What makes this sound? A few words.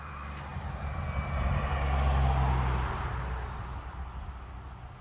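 car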